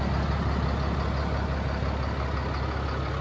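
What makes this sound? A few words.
diesel truck engine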